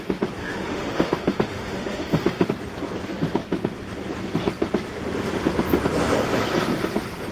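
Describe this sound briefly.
Steel wheels of a coal train's bathtub gondola cars rolling past, a steady rumble with a running clickety-clack of wheels over the track.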